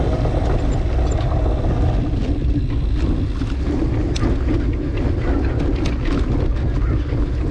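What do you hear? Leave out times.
Wind buffeting the action camera's microphone over the rumble of a cyclocross bike's tyres and frame on bumpy grass as it is pedalled hard, with scattered clicks and knocks from the bike.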